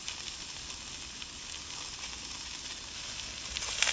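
Fish head and backbone sizzling gently in a hot stainless-steel pot on a portable gas burner, a steady crackling hiss as the pieces are warmed without browning. About four seconds in it gets louder, with a few sharper crackles as the pieces are pushed around in the pot.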